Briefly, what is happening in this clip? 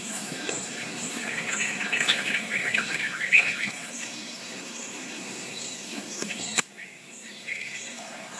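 A flock of yellow-vented bulbuls calling from a treetop.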